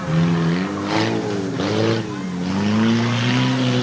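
Dirt-track race car engine revving hard and easing off over and over as it is driven around a muddy course, its pitch rising and falling, with a rougher, noisier stretch between about one and two seconds in.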